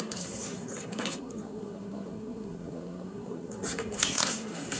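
Pages of a hardcover picture book being handled and turned: soft paper rustles near the start and about a second in, then a louder page turn about four seconds in. A faint steady low hum sits underneath.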